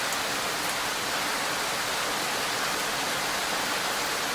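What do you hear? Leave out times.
Steady rain falling, an even hiss that runs unchanged without pauses.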